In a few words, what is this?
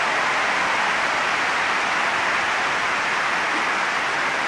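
audience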